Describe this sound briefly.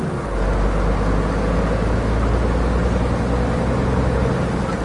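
Cab interior of a Scania R450 truck pulling a loaded trailer: the 13-litre six-cylinder diesel and road noise drone steadily at highway speed, the engine note shifting a few times.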